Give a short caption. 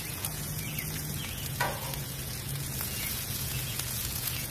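Noodles and sliced peppers and onions sizzling on a Blackstone flat-top griddle.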